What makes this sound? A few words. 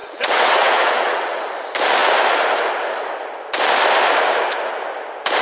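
gunshot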